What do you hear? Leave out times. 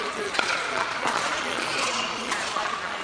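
Background chatter of several voices, with two sharp knocks.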